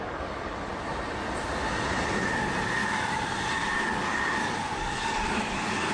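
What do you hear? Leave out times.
Electric commuter trains.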